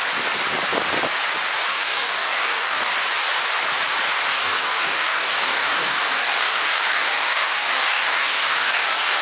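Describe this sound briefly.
River water pouring steadily over the edge of a submerged concrete low-water crossing, an unbroken rushing sound.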